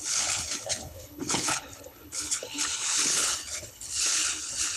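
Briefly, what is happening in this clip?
Rustling and crackling of straw and green cattle fodder being handled, in irregular bursts.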